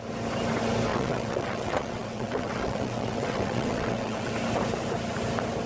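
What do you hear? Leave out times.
Motorboat engine running steadily under way, towing an inflatable tube, with wind buffeting the microphone and the rush of the wake.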